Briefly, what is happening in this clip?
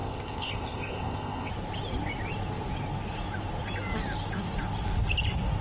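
Birds calling.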